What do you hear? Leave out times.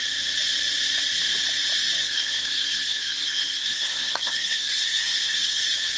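Steady, unbroken insect chorus, a continuous high-pitched buzzing drone of many insects at constant level.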